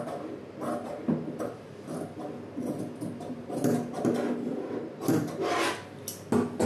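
Large steel tailoring scissors cutting through cloth on a wooden table, an irregular run of crunching snips along a curved line, with a few sharper, louder snips in the second half.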